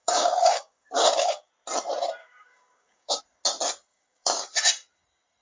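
A metal spoon scraping thick curry out of a metal wok into a serving bowl, in about eight quick, rasping strokes that stop shortly before the end.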